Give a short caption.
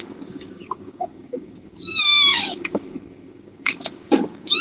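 Kittens meowing over and over.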